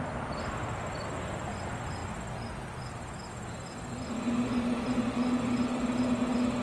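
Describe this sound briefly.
Pellet smoker running.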